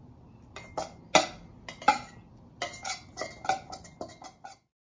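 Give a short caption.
Cutlery clinking and scraping against a ceramic bowl as rice and raw beef are mixed together.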